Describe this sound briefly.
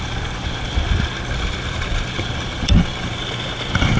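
Boat on the water: a faint steady hum with a few sharp clicks.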